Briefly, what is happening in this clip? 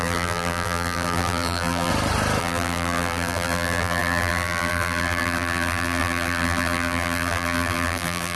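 Small engine of a walk-behind cultivator running steadily under load as its furrowing attachment cuts through the soil.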